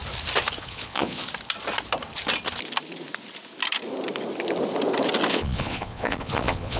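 Irregular metallic clicks and knocks of a telescoping aluminium ladder as a person climbs its rungs onto a van roof, with a stretch of rustling noise around the middle.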